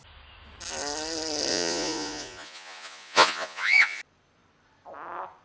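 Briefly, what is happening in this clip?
Animal farts in quick succession.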